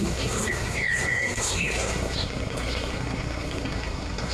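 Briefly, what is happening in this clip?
Small birds chirping and calling repeatedly.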